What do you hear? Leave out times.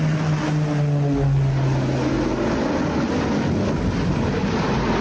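Twin-engine propeller aircraft's engines running loudly in a steady drone.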